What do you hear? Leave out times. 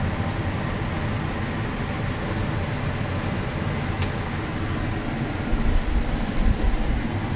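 Combine harvester running steadily while harvesting corn, heard from inside its cab as a constant machine drone and rumble.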